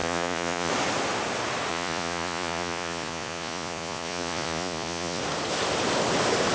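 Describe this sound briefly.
Ocean surf breaking on a sandy beach.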